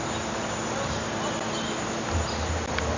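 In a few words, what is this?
background noise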